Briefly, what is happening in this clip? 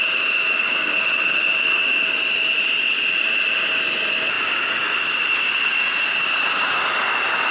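Military jet engines running on the ground at idle.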